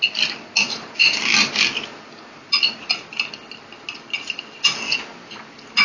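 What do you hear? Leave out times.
Metal knife and fork clinking and scraping on a glazed ceramic plate while cutting a fried egg: irregular sharp clicks, each leaving a brief ring from the plate.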